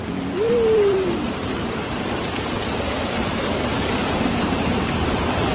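Heavy rain pouring down, a steady hiss of drops on the ground with water streaming off a roof edge. A short call rises and then falls in pitch about half a second in.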